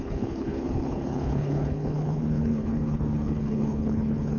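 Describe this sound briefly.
Honda VFR800X Crossrunner's V4 engine running under way, its note stepping up and down in pitch several times with throttle and gear changes, over steady wind and road rush.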